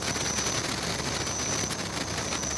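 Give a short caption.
Senko hanabi (Japanese thread sparkler) crackling: a dense run of tiny sizzling pops as its molten bead throws out sparks. Behind it is a steady high-pitched trill that pulses in regular beats.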